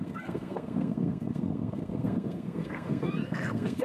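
Plastic sleds sliding over snow while being towed, a steady grainy scraping and crunching, with a few brief voices calling out near the start and near the end.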